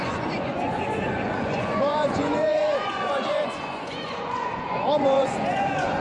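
Crowd of spectators and coaches talking and calling out in a large gym hall: many voices overlapping, with louder shouted calls about two seconds in and again near the end.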